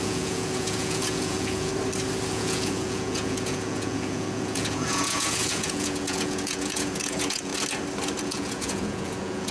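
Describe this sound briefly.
CyberTec UltraTurn UT250 CNC lathe running a cut: a steady hum from the spinning spindle under a hiss.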